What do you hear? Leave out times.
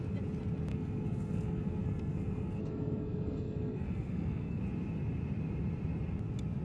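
Steady low rumble of jet airliner cabin noise, with a faint steady hum over it.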